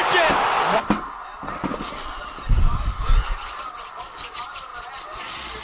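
The end of a man's excited shout, then a sharp knock about half a second in and a heavier, dull low thud around two and a half seconds in, over faint background noise.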